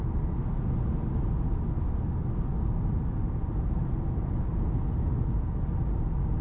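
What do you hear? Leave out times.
Steady cabin noise of an Audi A6 cruising at motorway speed: tyre and road rumble with engine and wind noise, mostly deep and unchanging.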